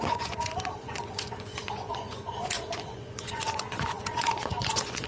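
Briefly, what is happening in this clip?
Printed sheet-mask sachet being handled and torn open by hand.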